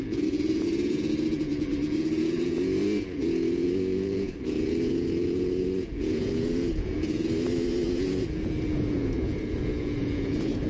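Dirt bike engine pulling hard up through the gears: the pitch climbs, breaks off briefly and drops back at each of about five shifts, then holds at a steady cruise for the last few seconds.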